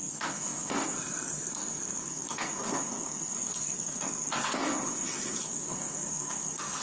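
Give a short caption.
Metal tool clinking against the condenser's brass service valves as they are opened all the way: a handful of short sharp knocks.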